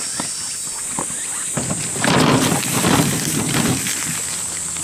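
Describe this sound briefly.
Insects buzzing steadily and high-pitched, with the handling of a folding solar panel and footsteps on dry leaf litter over it.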